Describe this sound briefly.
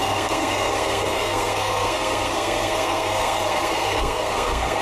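Mini lathe running steadily while turning aluminium stock.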